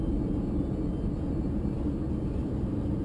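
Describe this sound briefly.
A car driving along a highway: a steady low rumble of tyres and engine that holds even throughout.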